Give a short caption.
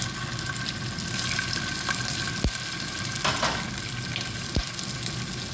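Oil sizzling in a kadhai with a tempering of cumin, mustard seeds, dal, curry leaves and freshly added garlic chutney. A few sharp pops break through the sizzle.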